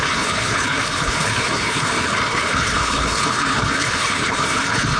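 Kitchen tap running steadily into a bowl of raw lamb pieces in a stainless steel sink, with a hand rubbing and swishing the meat through the water as it is washed.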